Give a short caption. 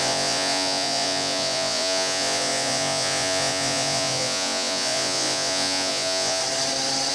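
Vacuum cleaner running steadily, its nozzle worked over a Bengal cat's fur; the motor's whine wavers slowly up and down in pitch as the nozzle moves.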